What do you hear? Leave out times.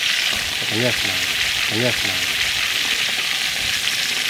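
Marinated whole fish shallow-frying in hot oil in a wide pan, a steady sizzle with dense crackling.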